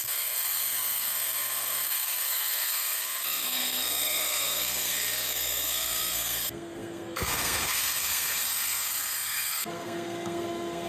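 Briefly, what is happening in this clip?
Ridgid circular saw making plunge cuts into a carpeted boat deck, in several loud runs with short pauses between.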